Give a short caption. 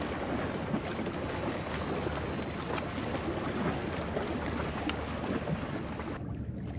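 Sea water washing and gurgling among shoreline rocks.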